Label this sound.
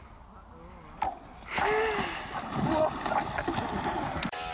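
golf shot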